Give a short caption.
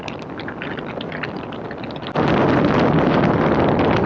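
Mercury Optimax outboard running a boat at speed, heard under heavy wind buffeting on the microphone and rushing water.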